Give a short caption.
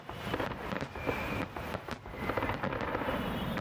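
Fireworks display: aerial shells bursting in rapid, continuous salvos of bangs and crackling.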